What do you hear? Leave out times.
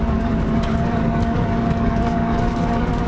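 Vauxhall Corsa 1600 rally car's engine, heard from inside the cabin, held at a steady note under full throttle on gravel, with stones clattering against the underside.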